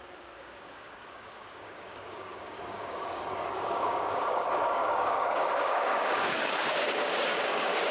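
A train approaching along the track, its rushing noise growing steadily louder until it passes close by. From about six seconds in, a rapid clatter of its wheels over the rails joins in.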